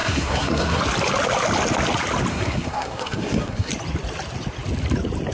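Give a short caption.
Small waves washing against a stone seawall, with wind on the microphone. The noise swells and fades in uneven surges, broken by a few sharp clicks.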